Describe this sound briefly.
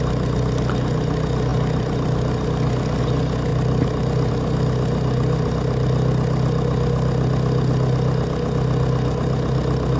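Nuffield tractor engine running steadily as the tractor drives along, heard from the bonnet right beside its upright exhaust pipe; the engine note stays even throughout.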